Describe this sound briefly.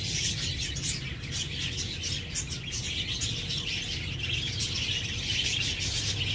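Birds chirping continuously, many short chirps overlapping, over a steady low rumble.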